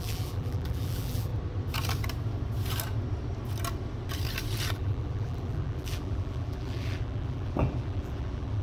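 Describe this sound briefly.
Steel brick trowel scraping and knocking on wet cement mortar and bricks.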